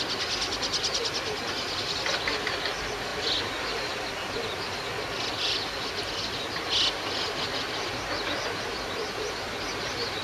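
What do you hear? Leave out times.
Steady hiss of rain falling on a flooded rice paddy. Scattered short high-pitched chirps run through it.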